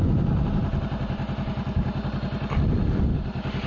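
Honda motorcycle with a short aftermarket exhaust, its engine running at low revs with an evenly pulsing exhaust note.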